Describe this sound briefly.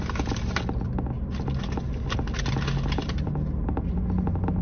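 Close-miked eating: chewing and crunching on a sandwich and Doritos tortilla chips, with the crackle of the paper sub wrapper and chip bag as a hand reaches in, in irregular clicks and crackles over a steady low hum.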